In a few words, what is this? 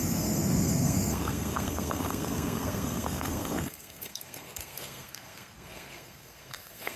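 camp stove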